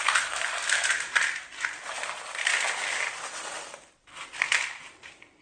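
Small gravel poured from a cup into a clear plastic tray, a steady rattle of many small stones lasting about four seconds, then a brief second rattle shortly before the end.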